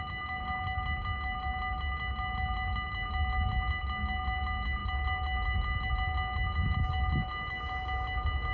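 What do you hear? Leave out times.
Dutch level-crossing warning bells ringing fast and steadily, several bells sounding together, warning that a train is coming.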